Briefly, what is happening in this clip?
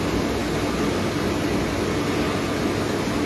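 Steady mechanical hum with an even rushing noise, unchanging throughout.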